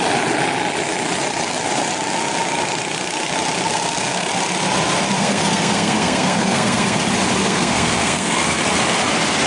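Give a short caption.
A pack of quarter midget race cars circling a small oval, their small single-cylinder engines buzzing together in a steady drone, with the pitch rising and falling as cars pass.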